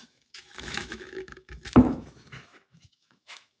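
Effortful breathing and handling noise from a person setting a heavy cylindrical weight down on a stack of glass plates, with one louder dull knock about two seconds in.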